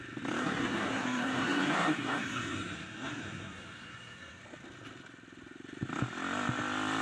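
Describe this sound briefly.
Dirt bike engine revving up and falling off again and again as it is ridden over rough ground, with a few sharp knocks from the bike over the bumps.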